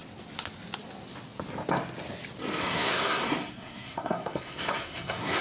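Handling noises: a few small clicks and knocks, then two stretches of rustling as things are moved about by hand.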